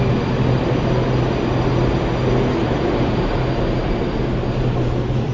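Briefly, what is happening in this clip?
Moscow Metro train at the platform, its electrical equipment giving a steady low hum.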